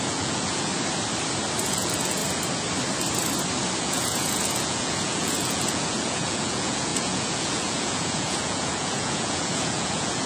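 Water rushing out of a dam spillway, a steady unbroken rush of noise strongest in the low range.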